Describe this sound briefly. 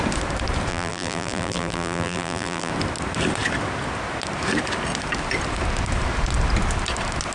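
Knife cutting smoked pork belly on a wooden board, the blade tapping the board in scattered sharp clicks at an irregular pace.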